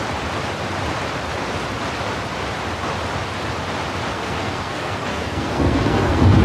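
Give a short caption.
Steady heavy rain hiss.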